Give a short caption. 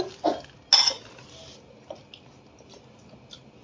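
Someone eating Indonesian beef meatballs and noodles from a hand-held bowl: chewing, with small scattered clinks of the utensil against the bowl.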